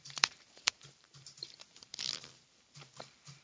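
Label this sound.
cat chewing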